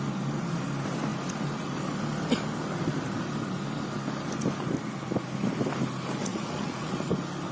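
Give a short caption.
Motorcycle engine running steadily while riding.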